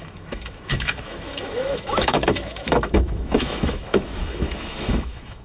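Inside a car: a run of sharp clicks and rattles over a steady low hum, the clicks coming thickest between about two and four seconds in.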